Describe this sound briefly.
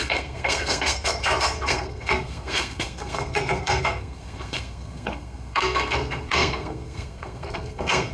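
Steel pipe rod clanking and scraping against the steel lift linkage of an Oliver 575 plow as a homemade lift draw rod is worked into place, with a few sharp metal knocks.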